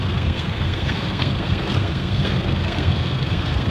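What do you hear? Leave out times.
A motorboat's engine running steadily under way, with wind and water noise over it.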